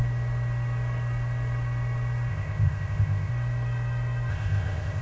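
Steady low electrical hum, with faint soft double thumps near the start and again about two and a half seconds in.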